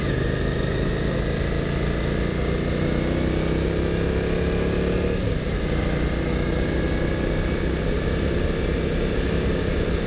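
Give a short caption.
Honda GL650 V-twin motorcycle engine idling steadily.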